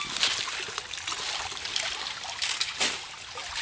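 Pond water trickling and splashing as a fine-mesh mosquito net is hauled and lifted through shallow water by people wading, with a few light splashes.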